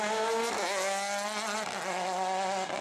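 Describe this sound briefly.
Rally cars at full speed on a tarmac stage, the first a Škoda Fabia S2000: engines rev high and drop with each gear change and each lift for the corners, over the noise of the tyres on a dusty, gravel-strewn surface.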